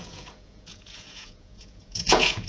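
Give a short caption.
Kitchen knife cutting a head of white cabbage into large squares on a plastic cutting board.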